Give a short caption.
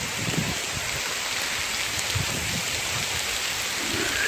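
Hail and sleet falling steadily on pavement, leaves and a car, a dense even hiss.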